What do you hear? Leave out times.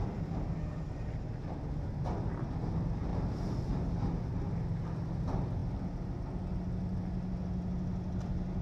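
Heavy diesel engine running at a steady speed.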